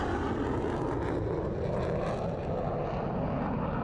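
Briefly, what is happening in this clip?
Military fighter jet passing close overhead.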